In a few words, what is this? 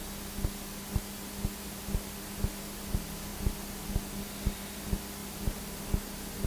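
hum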